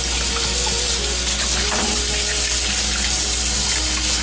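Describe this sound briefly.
Kitchen faucet running steadily into a plastic basin in the sink: an even hiss of water, as hands rub and rinse raw pork offal under the stream.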